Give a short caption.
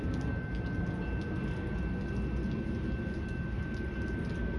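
Railway level crossing bell (General Signal Z-bell) ringing steadily as a single high tone while the crossing is activated, over a low rumbling noise.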